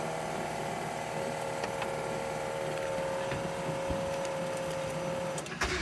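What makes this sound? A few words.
car engine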